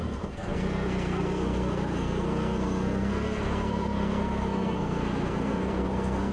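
Go-kart motor running steadily under throttle through a lap, heard from the driver's seat, with a faint higher tone that rises and falls slightly with the revs.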